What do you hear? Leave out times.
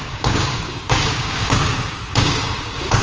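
Basketball bouncing on a hardwood gym floor.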